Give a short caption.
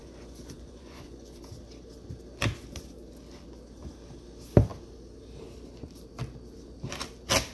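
Knife cutting through a whole watermelon's rind, giving irregular crisp cracks and knocks.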